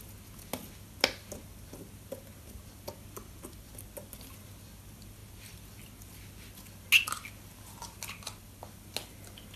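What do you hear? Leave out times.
Bouncing putty being squeezed and stretched by hand, giving faint sticky clicks and squelches.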